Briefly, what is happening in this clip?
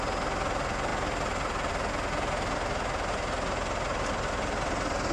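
Farm tractor engine running steadily close by.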